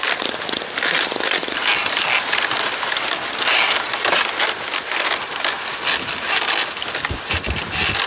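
Dry snow crunching in an irregular crackle under a person's boots and a horse's hooves as a wooden sledge is pulled across it.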